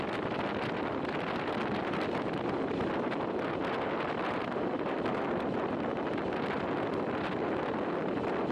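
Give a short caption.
Small motorcycle engine running at riding speed, mixed with heavy wind noise on the microphone.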